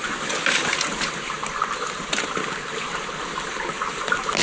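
A stream trickling faintly in the background, with a few light clicks and one sharp knock near the end.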